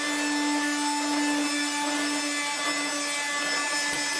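Vax Supabroom cordless battery floor sweeper running on its old original batteries: a steady motor whine over the scratchy rubbing of its sweeper head being pushed back and forth across carpet.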